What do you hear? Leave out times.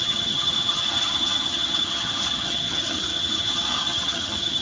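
Okuma LB15 CNC lathe drilling with a Kennametal HTS drill under flood coolant.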